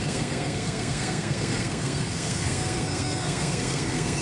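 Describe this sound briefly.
Steady low rumble and rushing of road and wind noise inside a moving car, even in level throughout.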